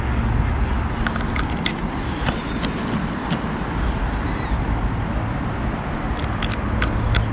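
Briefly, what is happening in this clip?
Lakeside outdoor ambience.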